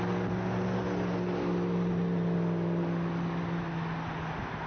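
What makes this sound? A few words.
siren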